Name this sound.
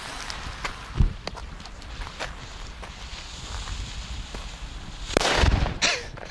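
firecracker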